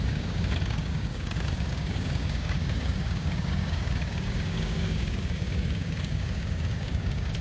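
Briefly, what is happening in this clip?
A column of vintage motorcycles, Harley-Davidsons and Indians among them, running together as they pull away one after another. The engines rev up and ease off repeatedly over a steady low rumble.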